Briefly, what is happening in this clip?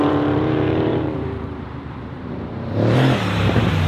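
Dodge Charger SRT Hellcat's supercharged V8 pulling away under acceleration and fading into the distance.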